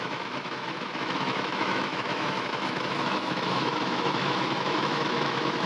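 Steady roar of a commercial kitchen gas stove burning under a covered pan, even and unbroken.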